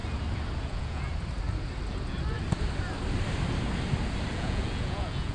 varigotti, via aurelia, beach
atmosphere at a private beach in the afternoon, traffic passing by, ball games, the tickling of the sweet water shower, the drift of the sea
soundmap international: social ambiences/ listen to the people in & outdoor topographic field recordings
28 July 2009